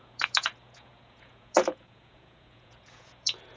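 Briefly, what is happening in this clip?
Light plastic clicks and taps, about seven of them at irregular intervals, as ink cartridges are unclipped and pulled out of an Epson inkjet printer's cartridge carriage and set down.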